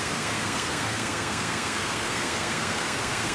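Steady, even hiss like static, level throughout, with no clicks, tones or calls standing out.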